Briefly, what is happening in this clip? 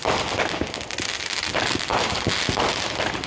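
Consumer aerial fireworks firing in quick succession: a continuous hiss with many sharp pops and bangs as shells launch and burst overhead.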